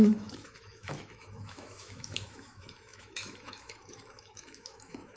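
A short hummed "mmm" whose pitch rises and falls, then quiet clinks of dishes and water dripping and splashing as boiled pelmeni are dished out of their cooking water.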